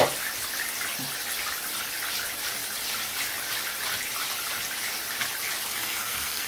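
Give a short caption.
Water running steadily from a handheld shower into a bathtub while a dog is washed.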